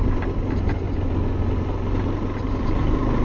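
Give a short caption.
KTM 390 Adventure's single-cylinder engine running at low road speed, heard from the rider's seat as a steady low hum mixed with wind and road noise, with scattered small clicks and knocks from the rough surface.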